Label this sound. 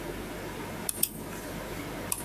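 computer mouse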